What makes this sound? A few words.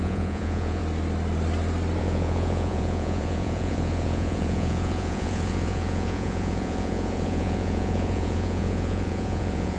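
tractor engine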